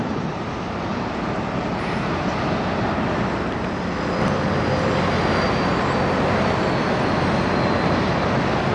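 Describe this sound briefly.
Tractor-trailer semi trucks driving by one after another, their diesel engines running along with tyre and road noise. The sound changes abruptly a few times as one truck gives way to the next.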